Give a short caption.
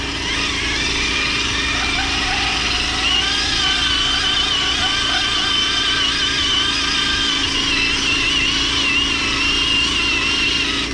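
Radio-controlled off-road truck's motor and gears whining as it drives over rough ground, the whine rising and falling with speed.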